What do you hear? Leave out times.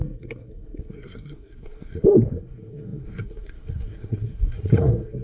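Water heard on an underwater action camera: irregular gurgling and bubbling surges as a spearfisher swims.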